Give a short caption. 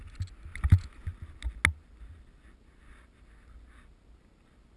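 Snow hissing and swishing under a rider carving through deep off-piste powder, heard from a camera on the rider.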